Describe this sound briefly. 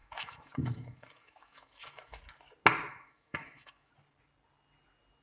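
Wooden spoon stirring flour into a wet bread dough in a bowl: irregular scraping and knocking against the bowl.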